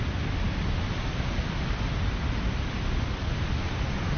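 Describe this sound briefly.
Steady rushing roar of Chitrakote Falls, mixed with wind buffeting the microphone, heaviest in the low end.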